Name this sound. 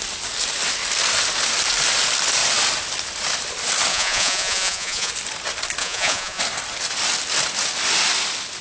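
leaves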